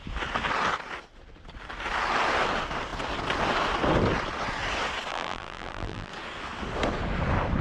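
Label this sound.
skis on snow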